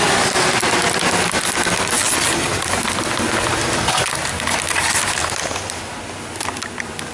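Footsteps going down wooden stairs: irregular knocks and clicks over the rustle of a handheld camera, quieter and sparser for the last few seconds.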